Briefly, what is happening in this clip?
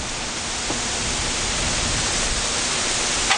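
Strong wind blowing across the microphone, a steady rushing noise heaviest in the low end.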